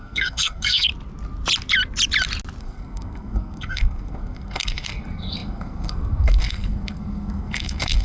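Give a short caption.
Eurasian tree sparrows pecking at mixed seed in a wooden feeder tray.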